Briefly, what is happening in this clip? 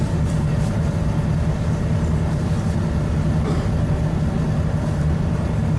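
A steady low hum of background room noise in a hall.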